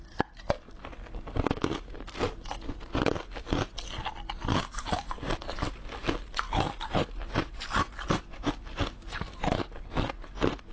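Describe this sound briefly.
Clear, hard ice cubes being bitten and chewed close to the microphone: a rapid, unbroken run of sharp crunches and cracks.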